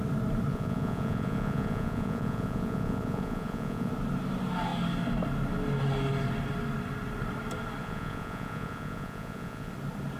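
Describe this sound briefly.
Car driving slowly in traffic, heard from inside the cabin: a steady low engine and road hum.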